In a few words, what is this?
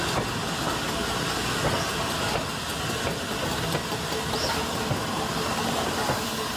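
train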